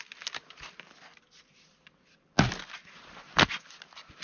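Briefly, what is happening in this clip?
Dry sticks and branches being handled and broken: irregular crunching and cracking.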